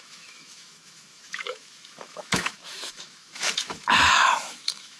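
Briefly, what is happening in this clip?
A man coughs and clears his throat just after drinking from a bamboo tube.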